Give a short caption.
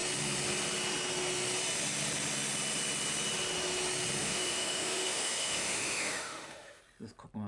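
Electric hand mixer running steadily at high speed, its twin beaters whipping cream stiff in a ceramic bowl.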